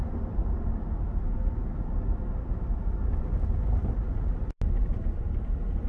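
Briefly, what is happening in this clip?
Steady road and engine noise of a Toyota Tacoma pickup driving at highway speed, heard from inside the cab, with a strong deep rumble.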